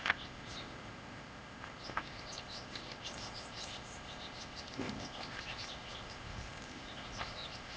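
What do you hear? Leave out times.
Small birds chirping and singing in the trees around a pond, many short high notes scattered through.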